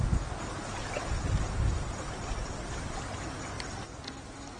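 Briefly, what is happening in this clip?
Outdoor ambience.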